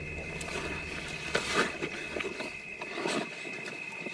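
Spotted hyenas feeding at a carcass at night, giving short growls and calls, with a steady high thin tone underneath.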